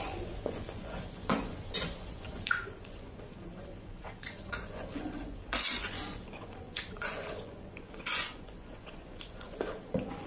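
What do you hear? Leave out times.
Steel spoon clinking and scraping against a stainless-steel plate in sharp, irregular clinks.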